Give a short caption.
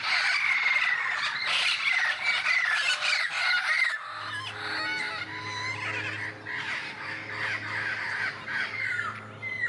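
Red-crowned amazon parrots squawking and screeching in a loud, harsh, almost continuous run.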